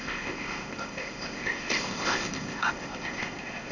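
Near quiet, with three short sharp clicks a little under two seconds in, spread over about a second; the first is the loudest.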